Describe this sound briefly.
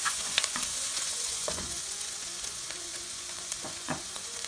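Sliced onions frying in coconut oil in a nonstick pot: a steady sizzle.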